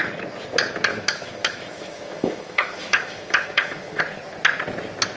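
Chalk tapping and scraping on a blackboard as capital letters are written: a faint, uneven string of sharp clicks, about two or three a second.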